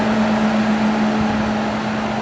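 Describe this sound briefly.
John Deere 6190R tractor's six-cylinder diesel engine running as the tractor drives by on gravel: a steady low hum with a fainter whine above it that slowly rises and falls.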